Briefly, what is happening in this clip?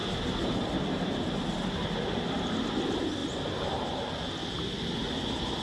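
A Gulfstream V's twin Rolls-Royce BR710 turbofans during the landing rollout.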